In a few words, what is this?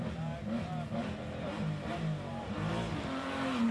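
car engine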